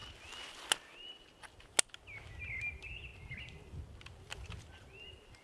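Two sharp plastic clicks about a second apart as the latches of a trail camera's case are unclipped, with small birds chirping repeatedly in the background.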